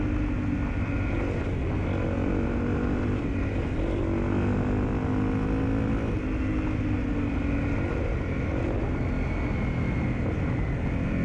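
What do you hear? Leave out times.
Honda CRF250L's single-cylinder four-stroke engine running under way, heard close to its exhaust, its note rising and falling in pitch with the throttle over a steady low rumble.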